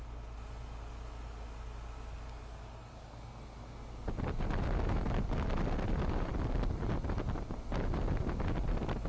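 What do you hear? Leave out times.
2004 Goodman 10 SEER heat pump outdoor unit running steadily, with its coil no longer frozen after a defrost cycle.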